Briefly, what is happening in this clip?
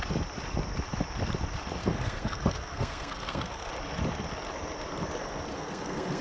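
Wind buffeting the microphone and tyre noise from a bicycle rolling along a paved road.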